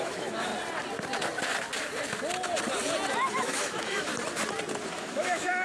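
Scattered shouts and calls of players and spectators at a youth football match, with a few sharp knocks.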